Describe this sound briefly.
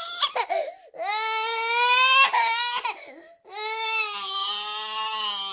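A toddler of about two and a quarter years crying hard.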